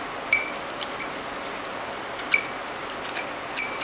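A few sharp, light clicks, each with a brief high ring, from a small drilling tool and metal template being handled on a plastic model, over faint room noise. No drill is running.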